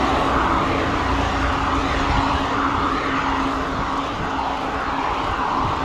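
Riding noise from a road bike on a wet road: wind rushing on the microphone and tyre hiss, a steady loud noise with a low rumble and a faint steady hum. The hiss swells and fades at a regular pace, a little faster than once a second.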